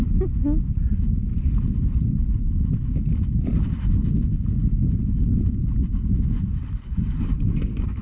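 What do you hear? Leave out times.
Wind buffeting an action camera's microphone.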